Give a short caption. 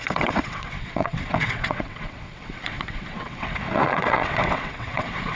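Irregular splashing and knocking as a hooked fish is drawn into a landing net and handled in river water, over a steady wash of noise.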